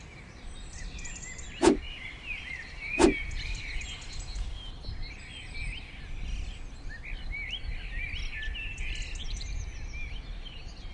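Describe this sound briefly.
Small birds chirping and calling continuously in the background.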